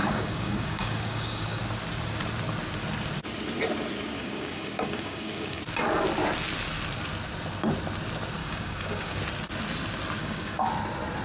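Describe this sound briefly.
Chicken in a thick cashew-and-onion sauce sizzling and bubbling in a karahi on a gas stove, with scattered sharp clicks and knocks of a utensil and the metal lid against the pan.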